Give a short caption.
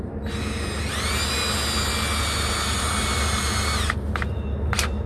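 Cordless drill working into thick red oak bark.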